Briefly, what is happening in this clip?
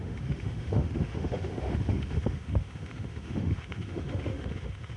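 Wind buffeting the microphone and the rolling rumble of a bicycle on an asphalt path, with irregular low thumps and knocks from the bike.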